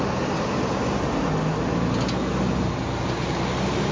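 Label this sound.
traffic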